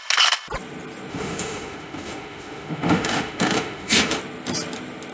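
Scattered short rustles and knocks of someone moving about while pulling on fishnet stockings and adjusting clothing. The loudest comes about half a second in, and a cluster of smaller ones follows near the middle.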